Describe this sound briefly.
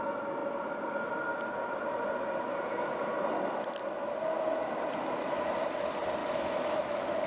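An out-of-service MTR metro train approaching and running through the underground station behind the platform screen doors: the rumble of the train, with a steady whine of several tones, grows louder throughout.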